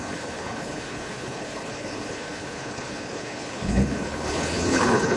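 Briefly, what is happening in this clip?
Ford Focus ST's turbocharged 2.0 L EcoBoost four-cylinder running through a Borla exhaust with a Vibrant resonator, heard from outside the moving car.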